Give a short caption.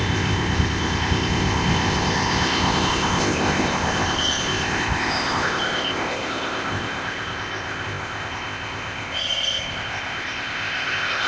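Road traffic at a busy junction.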